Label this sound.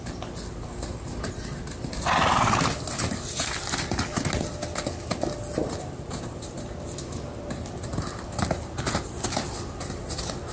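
horse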